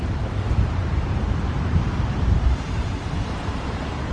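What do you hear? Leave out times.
Wind buffeting the microphone outdoors, a steady low rumble with small gusts and a faint hiss over it.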